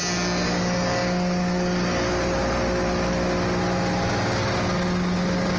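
SAC F60 window-joinery machine running, its motors and cutter spindles giving a loud, steady hum of several tones while a clamped wood workpiece is carried along on its feed carriage.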